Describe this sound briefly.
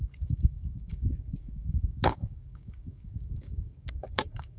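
Knife chopping on a cutting board.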